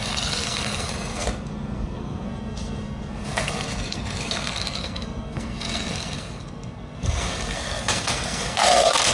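Small electric motor of a Terrasect remote-control car whirring on and off as it drives across concrete. Near the end comes a loud clatter of hard plastic as the car crashes into a row of plastic toy animal figures and knocks them over.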